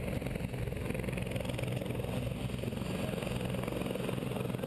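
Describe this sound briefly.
Medic helicopter's turbine engine and rotor running steadily while parked on the snow, a loud, even drone.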